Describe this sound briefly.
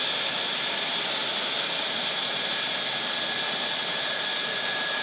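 Mitsubishi F-2's General Electric F110 turbofan running steadily on the ground during an engine run-up. It makes a loud, even rush of jet noise with a steady high whine on top.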